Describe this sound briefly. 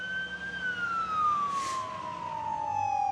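Fire engine sirens wailing as the apparatus pulls out and passes.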